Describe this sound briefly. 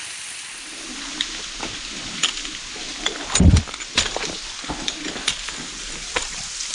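Rappelling gear being handled: metal hardware of a rappel rack and carabiners clicking and knocking against each other and the rope, with gloved hands rustling on the rope.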